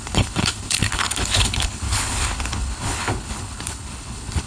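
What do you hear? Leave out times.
Handling and turning the pages of a stamp album with plastic sleeves: a run of light clicks, taps and brief rustles.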